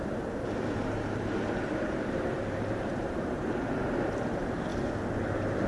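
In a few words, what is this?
motor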